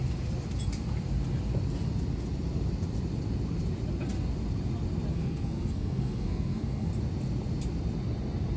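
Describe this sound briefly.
Steady low rumble of engine and cabin noise inside a passenger airliner on the ground.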